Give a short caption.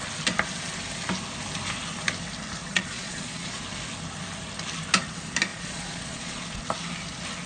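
Chicken pieces frying in oil in a nonstick pot, a steady sizzle while a wooden spatula stirs them.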